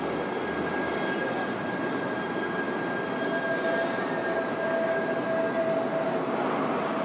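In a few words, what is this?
street traffic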